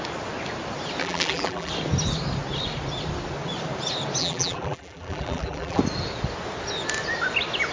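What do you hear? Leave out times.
Outdoor background noise, steady, with birds chirping now and then and a few light clicks.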